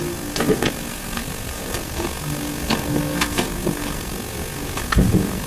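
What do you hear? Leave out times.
A steady background track with a ticking pulse, overlaid on a sped-up sequence, with scattered sharp clicks and knocks from plugs and cables being handled around an audio mixer.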